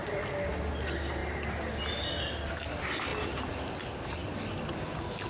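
Forest ambience: insects chirping in a steady pulsing rhythm, with a few short bird calls. Two brief clicks come about two and a half and three and a half seconds in.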